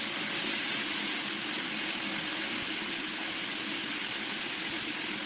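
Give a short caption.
Electric angle grinder running with a sanding disc while a small epoxy resin ring blank is held against it: a steady motor whine with a sanding hiss.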